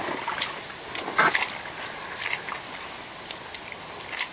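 Brown bear's paws splashing and squelching in shallow water on a wet mud flat: faint, scattered wet splashes, the loudest cluster about one and a half seconds in, over a steady soft hiss.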